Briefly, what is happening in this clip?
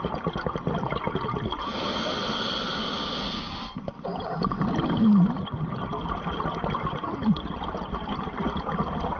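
Underwater scuba breathing.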